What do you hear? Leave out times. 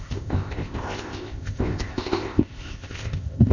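Water pouring and splashing into the foamy drum of a top-loading washing machine.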